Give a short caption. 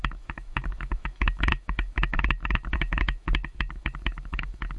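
Wind buffeting the microphone of a camera carried on horseback, with a rapid, uneven patter of knocks from an Icelandic horse's hoofbeats on a sandy trail and the jostling of the rider and camera.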